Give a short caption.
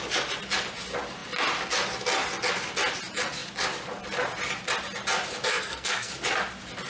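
Scissors cutting a circle out of a sheet of construction paper.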